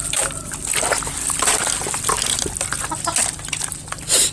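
Chickens clucking low while pecking at wet food scraps in a plastic basin, with sharp beak taps against the bowl every second or so, the loudest about half a second in.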